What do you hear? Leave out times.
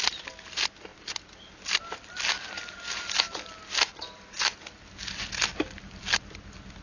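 Grass and weeds being pulled and torn by hand.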